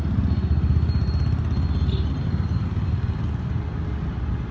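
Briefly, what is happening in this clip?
Road traffic going past.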